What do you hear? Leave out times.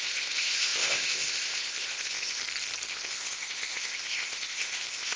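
Whole koi fish (climbing perch) frying in hot oil in a pan, a steady sizzle, fried until crisp. A metal spatula moves the fish.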